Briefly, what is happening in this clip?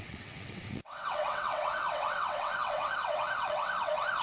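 A rough outdoor rumbling noise.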